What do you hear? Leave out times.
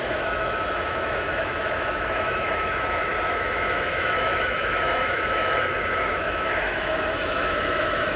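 Small handheld hot-air blower running steadily, a rush of air with a constant high whine from its fan motor, drying wet acrylic paint.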